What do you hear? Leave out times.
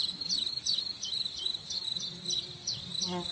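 Meadow insects chirping in a rapid, pulsing high trill that goes on steadily.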